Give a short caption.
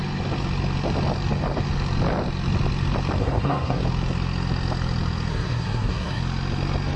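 John Deere 5050D tractor's three-cylinder diesel engine running steadily under load while it pulls a rotavator through a flooded paddy field.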